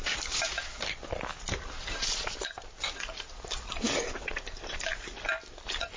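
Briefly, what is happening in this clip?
Close-miked eating: a wooden spoon scooping rice and clinking against a glass bowl in many short taps, some with a brief ring, mixed with chewing and mouth sounds.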